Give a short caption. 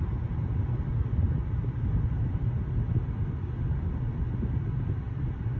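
Steady low rumble of vehicle noise.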